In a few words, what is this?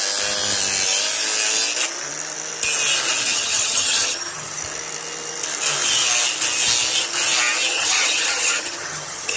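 angle grinder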